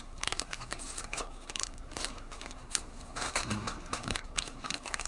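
Small see-through plastic bag crinkling and rustling as a cannabis bud is pulled out of it by hand: faint irregular crackles, with a louder flurry near the end.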